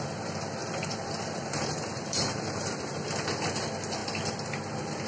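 Marinated chicken pieces deep-frying in hot oil in a wok, a steady crackling sizzle, with one sharp click a little over two seconds in.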